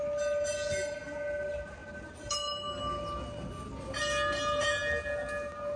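Temple bells rung by hand, struck several times a second or two apart, each strike ringing on over the bells' steady hum.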